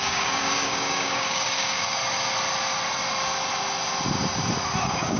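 Align T-Rex 450 electric RC helicopter in flight overhead: a steady whine from its motor and spinning rotors, holding an even pitch. A louder, choppier sound comes in over it about three and a half seconds in.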